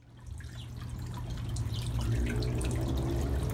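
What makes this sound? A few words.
fountain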